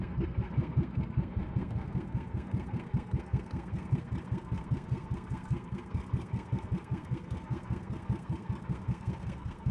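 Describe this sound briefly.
Small engine of a motorized fishing boat running with an even, chugging beat.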